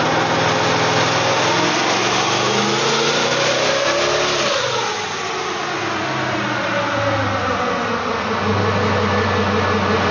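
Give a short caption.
Twin-turbo LS V8 in a Toyota 80 Series LandCruiser running on a chassis dyno.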